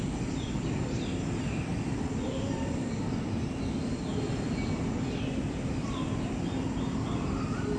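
Recorded rainforest soundscape played over loudspeakers in a long walkway tunnel: scattered bird chirps over a steady rushing noise and a low hum.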